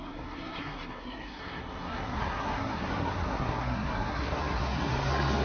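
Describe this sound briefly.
A heavy diesel truck engine hums steadily.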